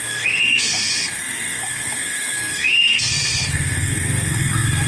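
A wild animal call repeating about every two and a half seconds, three times: a short rising note followed by a buzzy rasp, over a steady high whine. A low pulsing hum comes in a little past the middle.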